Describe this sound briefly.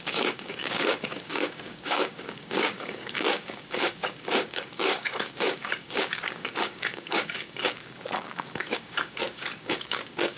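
Close-miked crunching bites into the crisp coating of deep-fried tulip chicken wings.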